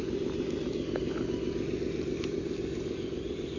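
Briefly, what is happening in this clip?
Engine sound of a Tamiya 1/14 Mercedes RC dump truck, running steadily as the loaded truck drives.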